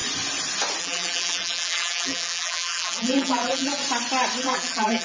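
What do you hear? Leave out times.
Polao rice frying in a steel kadai, stirred and tossed with a metal spatula: a few knocks of the spatula on the pan.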